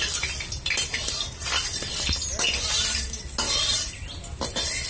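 A long metal ladle scraping and knocking against an iron kadai, with scattered sharp clicks, as it is stirred through hot oil. A faint sizzle of the oil runs underneath.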